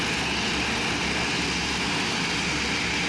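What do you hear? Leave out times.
Turboprop engines running steadily at taxi power: the engines of CL-215T water bombers and a taxiing Pilatus PC-12, giving a steady high whine over a propeller drone.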